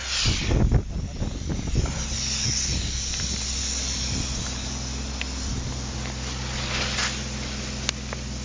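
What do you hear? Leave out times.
Vapor-blasting gun hissing as it sprays a water-and-abrasive slurry onto a Honda motorcycle engine casing, over a steady engine hum.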